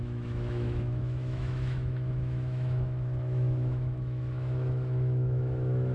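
Fishing boat's engine running at a steady cruising speed, a constant low drone, with rushing water and wind noise around it.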